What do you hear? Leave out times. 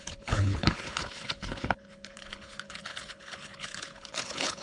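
Clear plastic parts bags crinkling and rustling as they are handled and opened, with the cardboard box rustling early on and small plastic building bricks clicking and rattling onto a wooden table.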